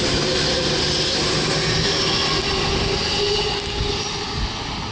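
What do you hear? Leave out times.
JR East E231 series electric train pulling out of the station.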